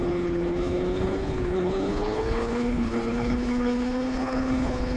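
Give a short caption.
Sport bike engine held on the throttle in long pulls.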